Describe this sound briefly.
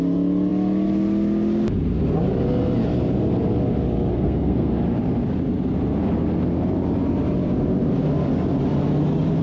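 Sport motorcycle engines: an engine note rising steadily under acceleration.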